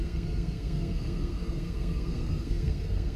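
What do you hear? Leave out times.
Airflow rushing over the canopy of a LAK-17A sailplane in flight: a loud, steady rush with no engine.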